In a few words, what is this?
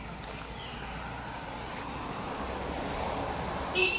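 birds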